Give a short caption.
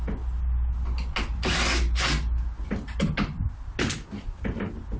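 Cordless drill-driver run in many short bursts, backing out the screws that hold fence panels to a wooden gate post.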